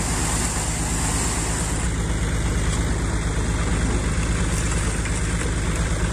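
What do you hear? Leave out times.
Mitsubishi Fuso Canter dump truck's diesel engine running steadily while the bed is hoisted to tip out its load of earth and rock.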